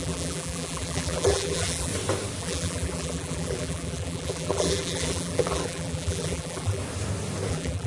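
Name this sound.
stirring pot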